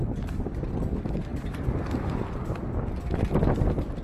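Wind buffeting the microphone over the rolling rumble and rattle of a Quickie Attitude handbike on a paved path, with scattered short knocks.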